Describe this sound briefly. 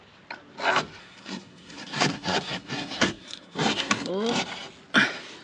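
Irregular scraping and rubbing strokes as a Torqeedo 12.0 FP electric pod motor is pushed up into its fibreglass hull mount, its studs and housing rubbing against the hull.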